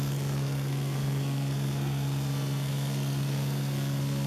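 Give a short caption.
Single-engine bush plane's propeller engine at takeoff power, heard from inside the cabin through the takeoff roll and climb-out: a loud, steady drone with a strong low propeller hum.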